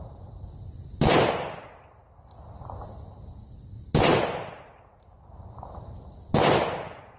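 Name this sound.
revolver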